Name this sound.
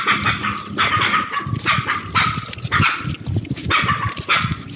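dog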